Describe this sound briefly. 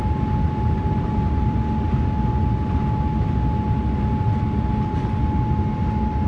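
Jet airliner cabin noise from a seat over the wing: a steady, loud rush of engines and airflow with a constant whine on top.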